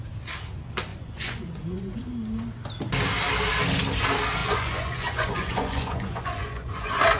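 A kitchen tap turned on suddenly about three seconds in, water running steadily from the tap onto a plastic container being rinsed in the sink. Before it, only faint light clicks.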